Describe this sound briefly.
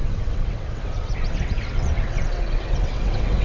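Wind rumbling and buffeting on the microphone.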